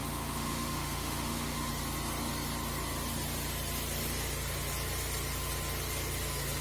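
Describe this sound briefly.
The 40-horsepower gasoline twin-cylinder engine of a truck-mounted high-pressure sewer jetter, running steadily at a constant speed through its reworked exhaust line.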